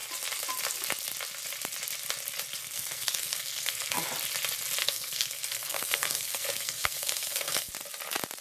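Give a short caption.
Tadka of mustard seeds, cumin, dry red chillies and fresh curry leaves sizzling and crackling in hot ghee and oil in a kadai, stirred with a silicone spatula.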